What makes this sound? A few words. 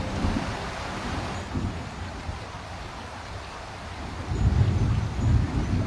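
rain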